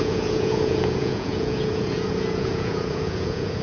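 Steady low motor drone, with a faint click just at the start.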